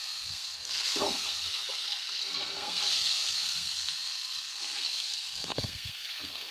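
Milk sizzling and hissing in hot ghee-roasted moong dal paste, the hiss swelling and easing as a ladle stirs it through. A few short scrapes of the ladle against the pan come about five and a half seconds in.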